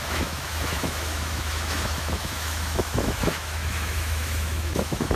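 Strong wind buffeting the microphone in irregular gusts as a steady low rumble, over choppy lake waves breaking and splashing against a wooden pier.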